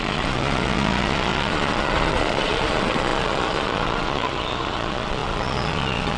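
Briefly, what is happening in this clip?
Jeep Cherokee Trailhawk engine running at low speed as the SUV crawls along a muddy dirt trail.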